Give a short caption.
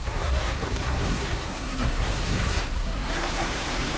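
TV drama soundtrack.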